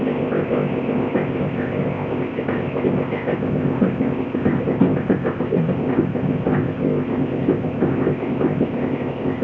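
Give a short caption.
Steady running hum of a reef aquarium's equipment, its pumps and circulating water, with faint irregular ticks over it.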